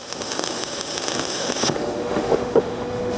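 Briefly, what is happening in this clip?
Stick welding arc crackling and sizzling steadily as a 1/8-inch E316L-16 electrode lays a fillet weld on 316L stainless plate at 100 amps DC electrode positive.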